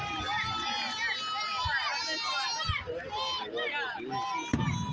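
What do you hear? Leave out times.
Aerial fireworks shells bursting in a series of about six booms, with pitched sounds and voices from the watching crowd over them.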